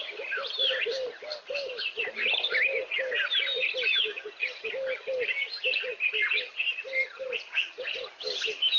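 Several wild birds chirping and whistling, many short high calls overlapping, over a low short note repeated about three times a second.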